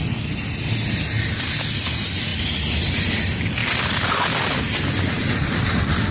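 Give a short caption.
Double-stack intermodal freight train's well cars rolling past.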